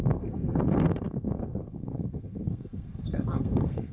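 Wind buffeting the microphone with rough handling noise as the camera is moved, and a brief indistinct voice near the end.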